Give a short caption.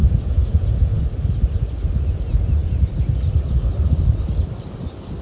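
Rural outdoor ambience.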